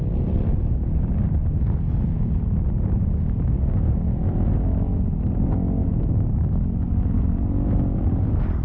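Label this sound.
dirt bike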